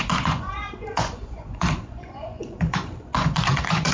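Computer keyboard being typed on: about eight separate keystrokes, unevenly spaced, with a gap around the middle and a quicker run near the end.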